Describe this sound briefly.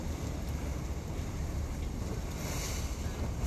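River cruise boat under way.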